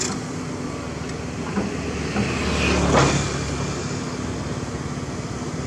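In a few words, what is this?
excavator engine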